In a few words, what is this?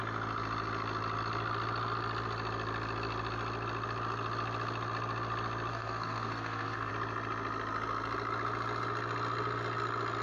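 boat engine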